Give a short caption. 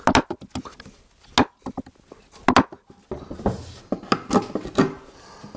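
Wooden mallet striking a bench chisel to chop a mortise in spruce.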